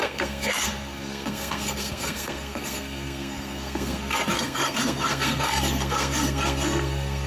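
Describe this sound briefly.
Farrier's hoof rasp filing a shod horse's hoof, in repeated rubbing strokes.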